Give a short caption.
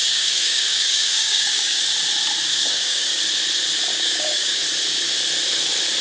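Steady outdoor insect drone with a few brief chirping calls over it.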